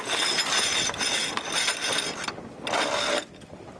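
Sailboat winch ratcheting, a fast run of metallic clicks for about two and a half seconds, followed by a short rustle.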